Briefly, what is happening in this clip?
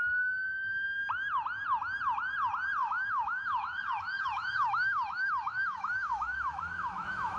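Emergency vehicle sirens on a code 3 response. An ambulance siren rises in a wail.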